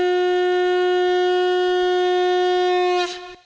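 Conch shell (shankh) blown in one long, steady note that cuts off just before the end, sounded at the coronation rite.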